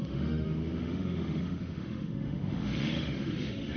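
Motocross dirt bikes' engines running and revving on the track, the engine note rising and falling as the riders work the throttle, with a harsher, brighter rev about three seconds in.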